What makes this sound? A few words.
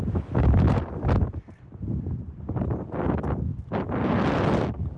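wind noise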